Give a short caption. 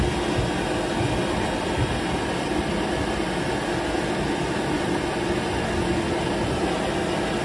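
Steady rush of air from a fan or blower motor with a low hum underneath, running without letup.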